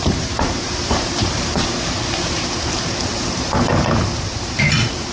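Wooden spatula knocking and scraping against a wok while browned onions sizzle in hot oil, with a cluster of louder knocks about three and a half seconds in and another a second later.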